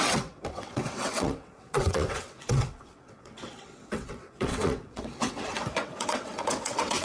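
Stiff clear plastic packaging tray and its cardboard sleeve being handled: a short rush of sliding card at the start, then irregular clicks, taps and crinkles of the plastic.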